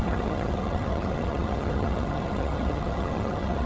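Steady low hum with a faint even hiss of background noise, with no other sound standing out.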